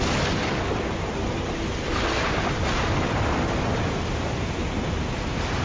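Thunderstorm: deep, continuous thunder rumbling under a rushing storm noise, swelling louder twice, once just after the start and again about two seconds in.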